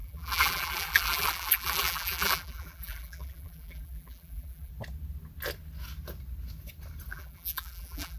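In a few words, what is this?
slurping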